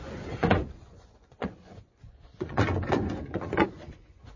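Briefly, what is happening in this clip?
Metal gear clanking, rattling and scraping in repeated bouts as it is handled at a truck's rear hitch.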